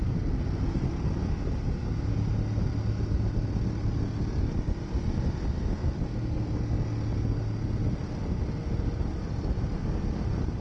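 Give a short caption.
Ducati Monster 821's L-twin engine running at road speed, its pitch slowly rising and falling with the throttle through the bends, under a heavy rush of wind on the microphone.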